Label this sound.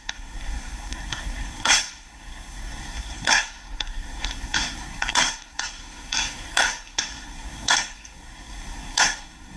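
pistol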